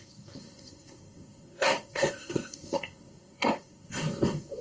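Plastic squeeze bottle of mayonnaise being squeezed over a burger in a pan, giving a few sharp spluttering squirts and clicks. The two loudest come about two seconds apart.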